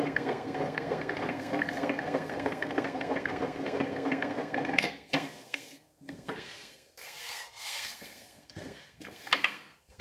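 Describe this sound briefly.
Blade-height crank of a Metabo TS 254 table saw being turned by hand, its gear mechanism giving a rapid, even ticking as the blade rises through the table.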